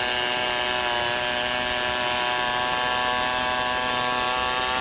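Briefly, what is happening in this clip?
Large two-stroke chainsaw ripping a log lengthwise, running at full throttle in the cut.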